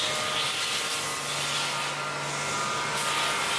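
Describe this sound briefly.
Machine-shop machinery noise: a loud rushing hiss.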